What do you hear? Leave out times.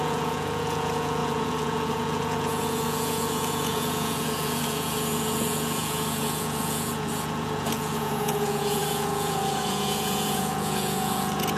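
Kubota RTV 1140 CPX's three-cylinder diesel engine running steadily as the tracked vehicle drives through deep snow, with a steady whine over a noisy rush.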